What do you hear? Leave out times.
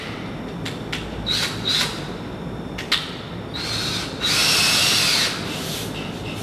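Cordless drill running in short bursts.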